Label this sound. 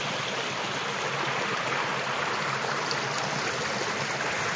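stream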